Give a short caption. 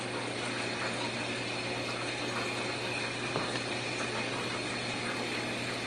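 Steady, unchanging hiss with a low hum underneath: constant room or appliance background noise.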